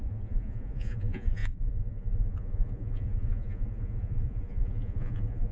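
A boat's engine runs steadily with a low rumble. About one and a half seconds in, a drink can's pull tab is opened with a sharp crack, just after a shorter click.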